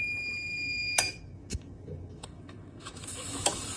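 A TransferCrafts heat press's timer alarm sounding one steady high tone at the end of its 60-second pressing cycle, cut off about a second in by a sharp click as the press is opened. A soft knock and light paper handling follow.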